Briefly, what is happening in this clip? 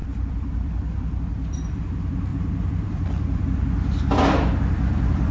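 2001 Dodge Ram 1500's 5.9-litre V8 idling through straight-piped dual exhaust with no mufflers: a steady low rumble that grows louder.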